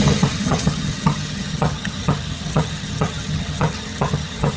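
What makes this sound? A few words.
camp stove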